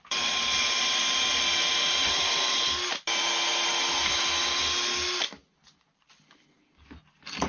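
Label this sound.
drill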